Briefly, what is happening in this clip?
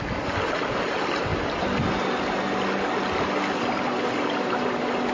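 Shallow mountain stream running steadily over smooth stones, with some wind on the microphone.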